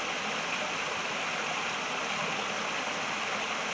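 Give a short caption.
Steady rushing of creek water over rocks, an even unbroken rush.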